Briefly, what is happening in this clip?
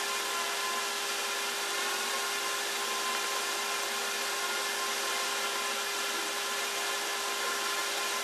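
A small electric motor whirring steadily, with several constant tones held throughout and a steady hiss beneath.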